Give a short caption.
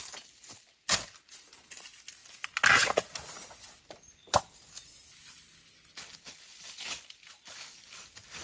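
A few sharp cracks and snaps.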